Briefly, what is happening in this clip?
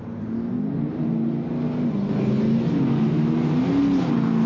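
Two turbo-diesel pickups, a Ford Power Stroke V8 and a Dodge Ram with a Cummins inline-six, launching side by side and accelerating hard down a quarter-mile drag strip. The engine note steps in pitch a few times and grows louder as they pull away.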